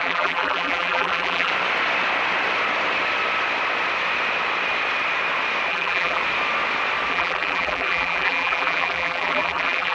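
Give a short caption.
Turbine helicopter running on the ground with its rotor turning.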